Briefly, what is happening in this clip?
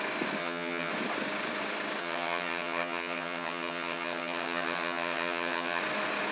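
Fire engine's engine running its pump with a steady drone, feeding water to the hose lines laid out from the truck.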